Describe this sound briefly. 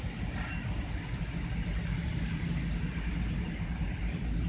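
Steady machinery noise in a ship's engine room: a constant deep hum of running engines, with a broad rushing noise above it.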